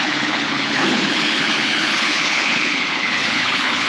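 Several battery-powered electric RC cars racing together, their motors whining continuously, the pitch rising and falling as they speed up and slow down, on a concrete parking-garage deck.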